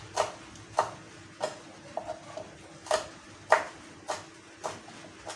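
Kitchen knife slicing spices on a cutting board: short, sharp knocks of the blade hitting the board, about ten of them, unevenly spaced roughly one every half-second to second.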